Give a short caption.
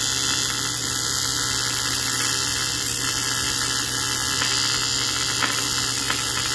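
AC TIG welding arc on aluminum exhaust tubing: a steady electrical buzzing hum with a hiss over it.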